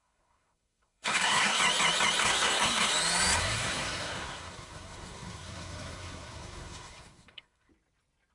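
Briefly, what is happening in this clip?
A series of separate engine start-ups, six in all, each beginning abruptly and dying away, with short silences between them.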